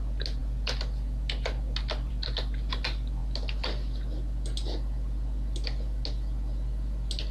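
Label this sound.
computer keyboard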